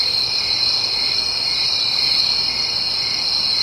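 Steady, continuous chirring of crickets, a night-time ambience effect.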